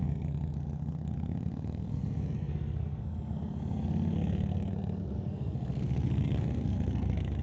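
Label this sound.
motorcycle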